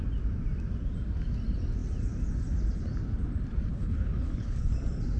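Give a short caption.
Outdoor park ambience: birds chirping on and off over a steady low rumble.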